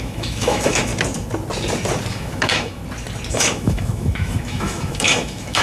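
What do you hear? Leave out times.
Red plastic weights clicking and clattering as they are hung on and lifted off the pegs of several plastic math balances, in an irregular run of sharp clicks over a low steady hum.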